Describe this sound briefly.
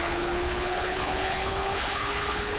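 Toyota MK4 Supra's built 2JZ-GTE inline-six with a single Precision 8685 turbo under full throttle on a hub dyno.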